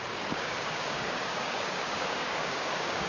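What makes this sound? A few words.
waterfall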